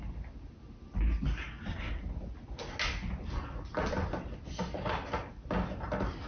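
Plastic dog treat-puzzle toy being nosed and pushed by a puppy: irregular clacks and knocks of its sliding plastic pieces and base, with a low thump about a second in.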